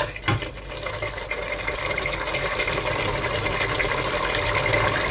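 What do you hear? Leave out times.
Zucchini curry simmering in an uncovered steel pot, a steady bubbling sizzle.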